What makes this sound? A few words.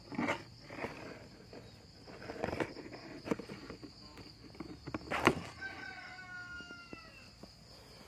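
rooster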